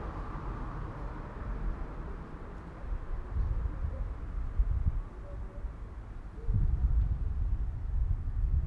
Vidovdanska cesta, Ljubljana, Slovenia - paved street
walk, people passing by, bikes, winds in tree crown, people talking, car traffic ...
Osrednjeslovenska, Zahodna Slovenija, Slovenija